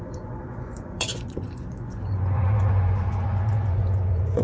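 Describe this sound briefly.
A metal spoon scraping and clinking against a small metal cooking pot while ground meat is spooned out.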